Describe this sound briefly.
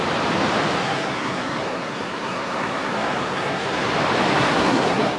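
Sea surf.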